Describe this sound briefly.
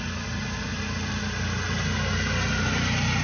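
A steady, thin, high insect drone, with an engine passing by.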